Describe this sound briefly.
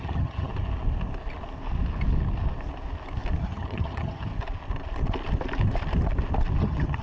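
Wind buffeting the microphone while a Raleigh Ascent mountain bike rolls over a rough dirt road, its tyres crunching and its frame and parts rattling lightly.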